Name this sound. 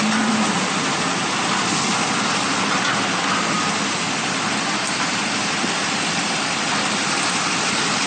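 excavator engine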